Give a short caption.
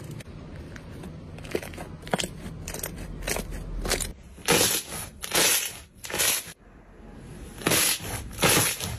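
Slime being pressed and squished by hand, giving sticky popping and crackling clicks.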